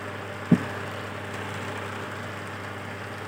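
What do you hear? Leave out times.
A few clicks.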